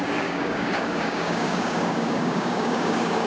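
Heavy diesel gravel dump trucks driving past on the bridge: a steady, loud drone of engines and tyre noise.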